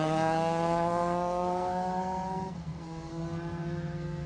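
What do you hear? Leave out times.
Motorcycles passing through a bend one after another. Their engines rise in pitch as they accelerate out of the curve and drop back at each gear change.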